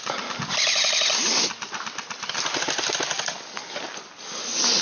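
Airsoft rifle firing a short full-auto burst of rapid, evenly spaced shots about a second in, followed by quieter, uneven noises.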